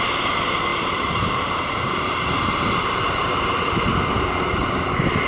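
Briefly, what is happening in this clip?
Aircraft turbine engines whining steadily.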